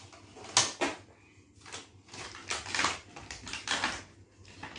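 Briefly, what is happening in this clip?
Irregular crinkles, rustles and light knocks of plastic toys and plastic wrapping being handled by a small child, with a few louder bursts scattered through.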